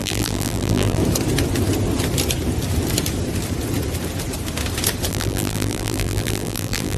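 Wood fire crackling: irregular sharp pops and snaps over a steady low rumble of burning.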